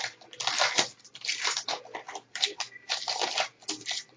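Foil wrapper of a baseball card pack being torn open and crumpled: a series of short crinkling rustles.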